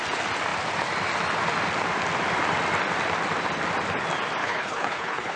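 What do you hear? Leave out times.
Large arena crowd applauding.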